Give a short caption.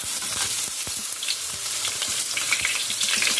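A whole threadfin bream frying in hot oil in a nonstick wok.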